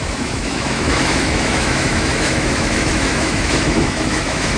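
Motorboat running at speed with a steady low engine hum, water rushing past and wind buffeting the microphone.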